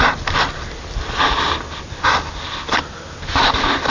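Rustling and scraping handling noise with a few sharp clicks, picked up by the small camera mounted on the RC glider while the glider is carried. The noise comes in short, uneven bursts.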